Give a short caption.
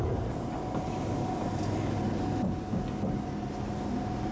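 Tokyu 3000 series electric train running on the rails with a steady whine over the rumble of wheels and track, slowing as it nears a station.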